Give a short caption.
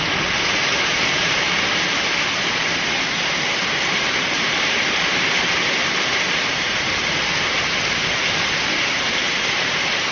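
Steady rainfall.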